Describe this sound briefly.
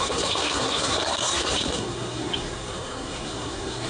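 A young chick dust-bathing in a plastic tub of grain feed.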